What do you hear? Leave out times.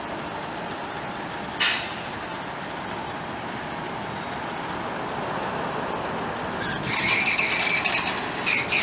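1964 Lincoln Continental convertible's power top mechanism cycling.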